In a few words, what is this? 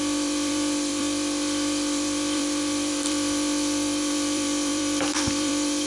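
room tone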